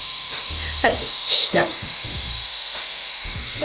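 Electric hair clippers running with a steady buzz, held in the hand rather than cutting.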